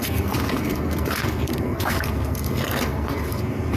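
Footsteps on wet slush and snow, a short crunching step roughly every two-thirds of a second.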